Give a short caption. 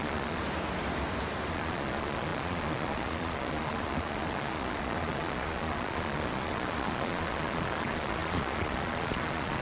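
Small woodland stream running over rocks: a steady, even wash of flowing water.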